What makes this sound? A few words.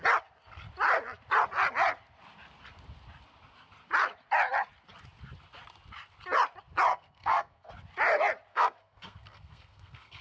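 dog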